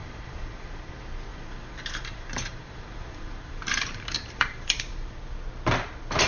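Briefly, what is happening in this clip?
Handling noises from a large folded cardboard game board being opened out and set down on a table: light clicks and rustles.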